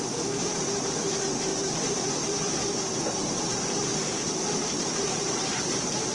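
Boat engine running steadily, with a constant high hiss over it.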